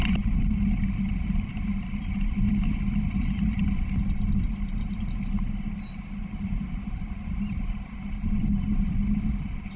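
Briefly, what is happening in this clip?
Rain and wind noise on an outdoor osprey-nest camera's microphone during a summer rainstorm, loud and steady with small patters.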